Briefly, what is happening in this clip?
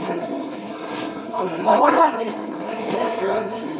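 Indistinct chatter of many overlapping voices.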